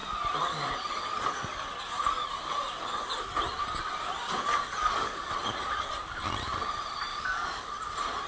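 Several electric RC short-course trucks racing, their motors and gears making a steady, wavering whine, with a few short knocks from the trucks.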